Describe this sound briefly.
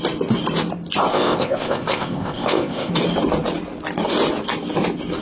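Close-miked eating: wet chewing and smacking.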